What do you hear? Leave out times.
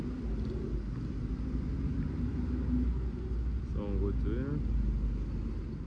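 Road traffic of trucks and cars, a steady low engine rumble.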